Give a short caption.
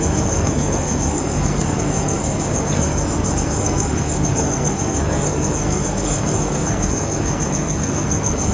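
Crickets trilling continuously in a steady, high-pitched pulsing ring, with a few faint ticks here and there.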